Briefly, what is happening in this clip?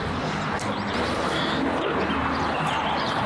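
Electric meat grinder running under load, grinding meat and onion with a steady motor whine.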